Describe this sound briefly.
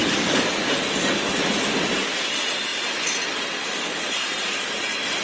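Freight cars of a passing CN manifest train rolling by.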